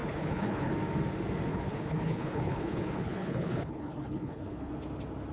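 Yanmar EX38 motorboat running underway: a steady engine drone under a rush of wind and water noise. About three and a half seconds in, the sound changes abruptly, the high hiss dropping away and leaving a quieter engine hum.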